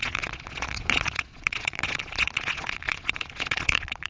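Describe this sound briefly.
Torrential thunderstorm rain pelting a kayak and the river surface: a steady, dense hiss of rain with a thick patter of close drop impacts.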